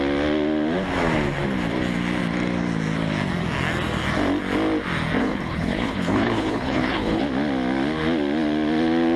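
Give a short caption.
Dirt bike engine heard onboard, revving up and down over and over as the rider opens and shuts the throttle and shifts through the jumps and turns of a motocross track, with sharp drops in pitch each time the throttle is chopped.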